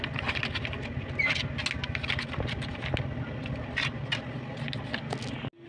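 Plastic condiment pouches crinkling and rustling in the hand as they are packed into a cardboard box, in many short, sharp crackles over a steady low hum. Near the end the background drops abruptly to a quieter hum.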